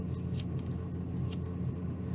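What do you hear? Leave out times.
Carving knife paring basswood: irregular short crisp clicks and scrapes of the blade shaving off chips. A steady low hum runs underneath.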